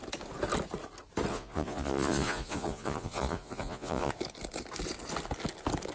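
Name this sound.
plastic bag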